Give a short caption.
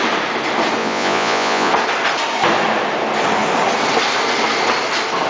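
Block-making machine line running: wooden production pallets rattle and clank along the conveyor and pallet feeder over a steady machinery din.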